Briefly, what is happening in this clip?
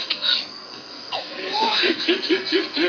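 Hearty laughter from a laugh video being played, in rapid repeated ha-ha pulses.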